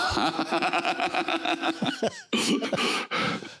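Two men laughing: a long, pulsing burst of laughter for about two seconds, then a second, shorter burst.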